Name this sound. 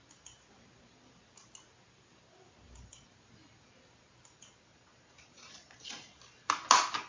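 computer mouse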